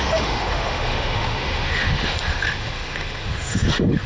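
A delivery van's engine running, a steady low rumble, with a louder thump about four seconds in.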